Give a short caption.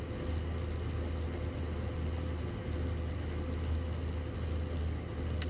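John Deere 9570 combine running steadily while harvesting soybeans, heard from inside the cab: a loud, even drone of engine and threshing machinery with a low hum and a faint steady whine.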